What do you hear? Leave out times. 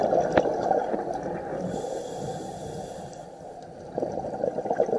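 A scuba diver breathing through a regulator underwater: about five breaths, each a short hiss of inhaled air through the demand valve alternating with a longer low bubbling rumble of exhaled air. A few sharp clicks come in between.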